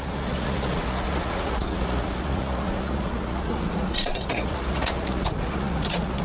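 Steady low rumble of a heavy diesel tow truck's engine running with freeway traffic. From about halfway on come several sharp metallic clicks and clinks as gear is handled and stowed in the truck's side compartment.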